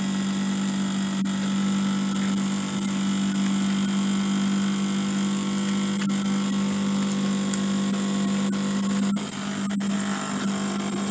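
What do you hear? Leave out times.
Two small oscillating-cylinder (wobbler) model steam engines running steadily: a steady low hum under a steady high hiss.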